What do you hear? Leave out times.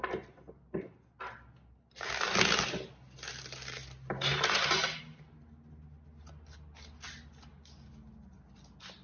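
A deck of tarot cards being shuffled by hand in a run of short, noisy bursts.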